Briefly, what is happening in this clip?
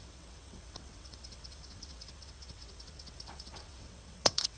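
White slime being pressed and poked by hand, giving a run of small quick clicks and pops.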